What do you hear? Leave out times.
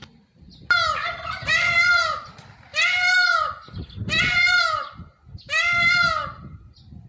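Male Indian peafowl (peacock) calling.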